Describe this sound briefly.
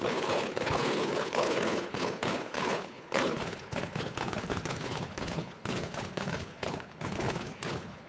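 Maltese daytime fireworks going off in a long barrage.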